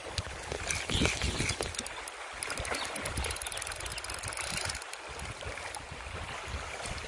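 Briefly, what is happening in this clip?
Water sloshing and splashing as a German wirehaired pointer swims and wades through a shallow river, over the faint running of the stream.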